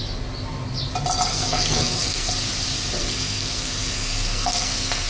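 Sliced onion dropped into hot oil in a frying pan, sizzling faintly: a steady high hiss that starts about a second in.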